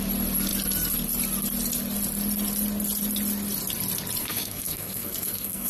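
Water running from a tap and splashing as soapy hands are rinsed under it over a tiled floor drain, starting about a second in and thinning near the end.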